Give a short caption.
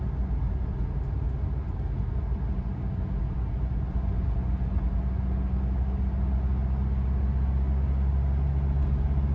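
A taxi's engine and road noise heard from inside the cabin while it cruises.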